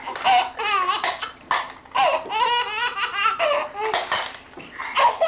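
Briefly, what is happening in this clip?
Baby laughing uncontrollably in repeated fits of belly laughter, set off by the Trouble board game's pop-up dice button being pressed, which clacks sharply several times between the laughs.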